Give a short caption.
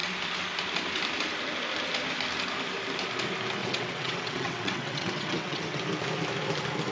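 Model G5 tank locomotive running on the track, hauling four coaches up a gradient: a steady mechanical running sound with fine, fast clicking throughout. Four coaches is a bit too much for the locomotive on this gradient.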